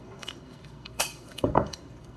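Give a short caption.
Hands working with a strip of blue tape and small parts.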